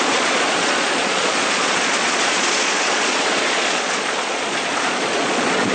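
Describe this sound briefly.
Atlantic surf breaking and washing in foam over shoreline rocks, a steady rush that swells and eases as each wave comes in.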